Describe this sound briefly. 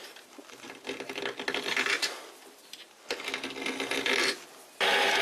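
Handheld deburring tool scraping on the metal thread of a workpiece in a lathe chuck, in short irregular strokes.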